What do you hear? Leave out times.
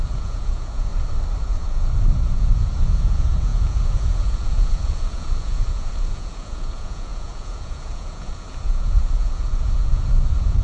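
Wind buffeting an outdoor nest-camera microphone.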